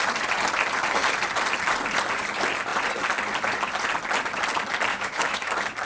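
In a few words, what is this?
applause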